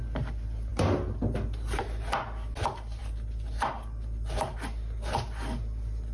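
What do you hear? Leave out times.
A kitchen knife chopping ridged luffa on a wooden cutting board.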